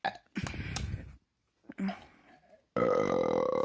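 A person burping: a short burp, a rougher one lasting under a second, then a long drawn-out burp of about a second near the end.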